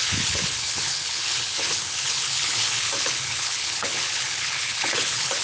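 Potato sticks sizzling steadily in coconut oil in a non-stick pan, stirred with a wooden spatula that gives a few short scrapes and knocks against the pan.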